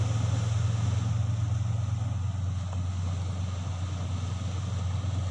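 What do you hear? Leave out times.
A steady low engine hum, with the hiss of small waves washing onto the shore swelling and fading over it a couple of times.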